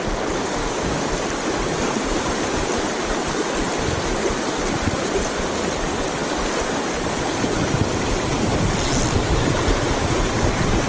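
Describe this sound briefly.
Shallow river rushing steadily over cobbles and through riffles, heard up close as an even, unbroken hiss of running water.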